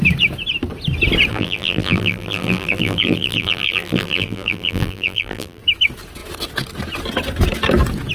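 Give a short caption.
A brood of Wyandotte chicks peeping without pause, many short high calls overlapping.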